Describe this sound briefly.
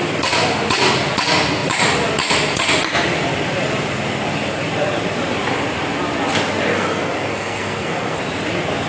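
A large heavy knife chopping fish on a thick wooden chopping block.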